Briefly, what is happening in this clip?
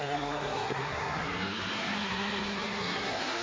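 Drift car engine held at high revs while sliding, its pitch climbing slowly, over a hiss of tyre noise.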